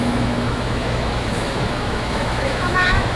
四張犁黃昏市場, Beitun Dist., Taichung City - Dusk Market
in the Dusk Market, Traffic sound, The vendors are sorting out, Binaural recordings, Sony PCM D100+ Soundman OKM II